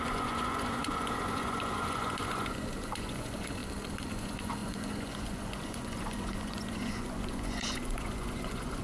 Underwater Kakan, Croatia - (791 HY) Cthulhu at Kakan
Underwater recording (3m deep) where distant engines and mechanical friction sound like the famous creature from Lovecraft's Universum.
Recorded with Cold Gold Hydrophone on Tascam DR 100 MK3.